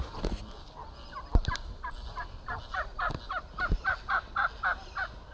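A turkey calling a long series of short, evenly spaced notes, about three a second. A sharp knock about one and a half seconds in, with a few fainter ones.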